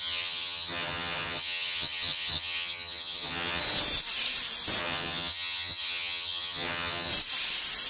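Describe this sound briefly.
Angle grinder with an abrasive disc grinding the cut edge of a porcelain tile strip to make it smooth and neat.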